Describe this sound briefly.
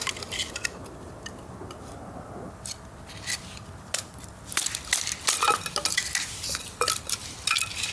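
Irregular clicks and clinks of camp gear being handled, in two clusters with a lull between.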